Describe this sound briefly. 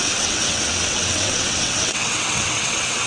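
Gas stove burner flame hissing steadily.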